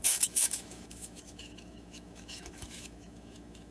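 Plastic wrapper of a baseball card pack being peeled open by hand: two sharp crinkles about a third and two-thirds of a second in, then faint rustling and a few small ticks near the end.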